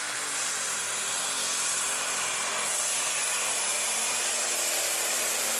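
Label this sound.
pulling tractor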